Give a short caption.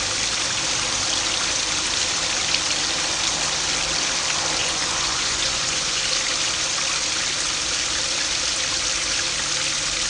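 Small stream spilling over a low concrete weir into a shallow pool: steady splashing and trickling of water.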